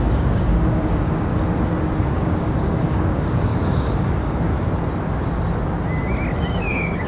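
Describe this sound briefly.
Steam locomotive approaching from a distance, heard as a steady rumble with no distinct exhaust beats.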